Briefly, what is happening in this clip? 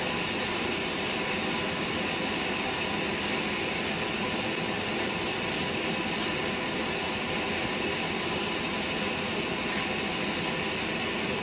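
Handheld butane gas torch firing. A rapid crackling tick comes first.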